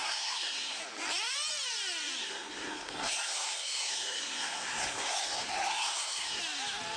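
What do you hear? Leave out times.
Several radio-controlled off-road buggies' small engines racing, overlapping high-pitched whines that rise and fall again and again as the cars accelerate and brake around the track.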